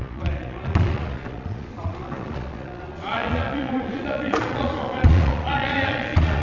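A basketball bouncing on a hardwood court in a large arena, with several heavy thumps. Voices sound in the hall during the second half.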